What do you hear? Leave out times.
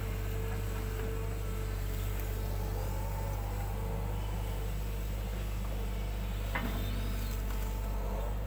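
Hydraulic excavator heard from its cab: the diesel engine runs steadily under load while the hydraulics whine, rising and falling in pitch as the boom and bucket move, with a few sharp knocks and clanks from the bucket and linkage as it scrapes out a muddy ditch.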